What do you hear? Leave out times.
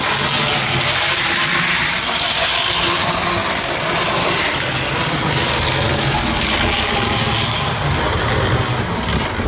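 N scale Arnold Southern 4-6-2 Pacific model steam locomotive running on its track.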